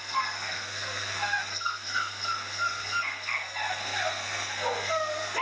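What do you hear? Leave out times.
A dog whimpering and yipping in quick, short falling cries over the steady rush and hum of a pet-grooming hair dryer.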